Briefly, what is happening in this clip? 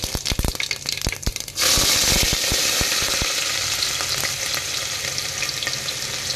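Whole spices (shahi jeera and cinnamon).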